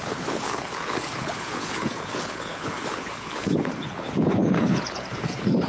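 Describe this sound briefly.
Horse moving through tall grass: muffled hoofbeats and grass swishing against its legs.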